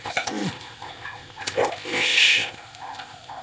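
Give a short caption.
Hunting dogs yelping and barking in short, scattered calls.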